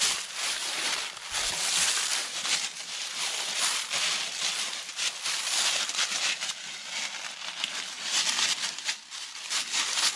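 Hooves and footsteps crunching and rustling through thick dry fallen leaves: a steady rustle with many small crackles, as goats walk and forage through the leaf litter.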